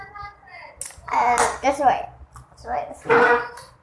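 A young person's voice: a quiet murmur at first, then two loud vocal outbursts with no clear words, the first about a second in and the second near the end.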